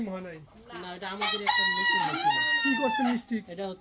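A deshi rooster crowing once: a single long call of about two seconds that starts about one and a half seconds in and is the loudest sound here.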